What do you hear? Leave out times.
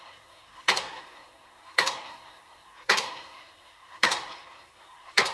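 Pile driver hammering a pile.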